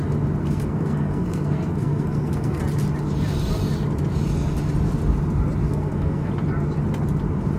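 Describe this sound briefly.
Cabin noise of a Boeing 737 taxiing, heard from inside.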